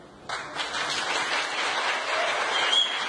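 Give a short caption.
The last chord of a saxophone ensemble dies away into a brief hush.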